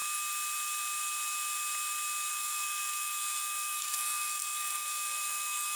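Fan of a solder-smoke extractor running steadily, a hiss with a thin, even whine. A few faint light clicks of wire and parts being handled.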